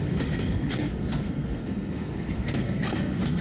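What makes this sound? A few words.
steam train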